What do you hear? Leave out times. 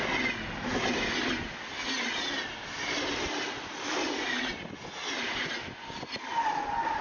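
SBB passenger train of double-deck coaches with a red Re 460 electric locomotive passing at speed.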